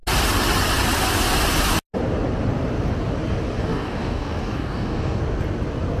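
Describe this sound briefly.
Canal lock water gushing through a leaking wooden lock gate.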